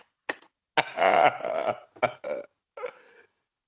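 A man laughing hard without words: two short gasps, then a long, croaky, gurgling laugh about a second in, followed by a few shorter bursts that fade out near the end.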